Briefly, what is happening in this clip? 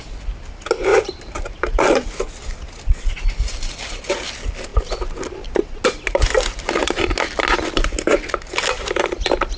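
A knife cutting through the thin aluminium wall of a drink can.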